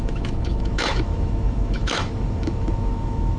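Camera shutter firing twice, about a second apart, over a faint steady hum.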